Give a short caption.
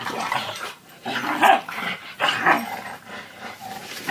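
A puppy and a larger dog play-fighting, with a string of short barks and growls.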